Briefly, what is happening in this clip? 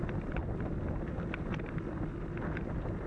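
Wind buffeting the microphone of a camera on a mountain bike, over the steady tyre noise and small rattles and knocks of the bike riding a rough dirt singletrack.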